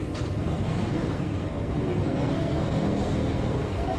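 Steady low rumble of background noise with no clear tones, and a couple of faint clicks just after the start.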